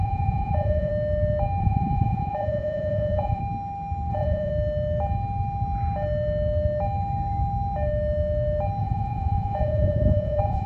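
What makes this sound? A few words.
level crossing alarm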